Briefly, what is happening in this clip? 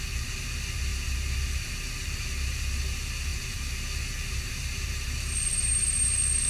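Haas ST20SSY CNC lathe machining stainless steel bar stock: coolant spraying in a steady hiss over a low machine hum.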